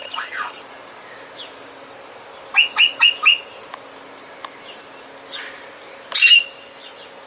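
A garden bird calling: a faint call near the start, then a quick series of four sharp, piercing notes about two and a half seconds in, and a single loud call near the end.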